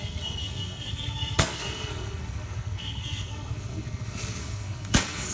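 Two sharp bangs about three and a half seconds apart, the second the louder: shots from riot-control weapons firing tear gas and pellets. Beneath them runs a steady low rumble, with a high steady tone at the start and again briefly halfway through.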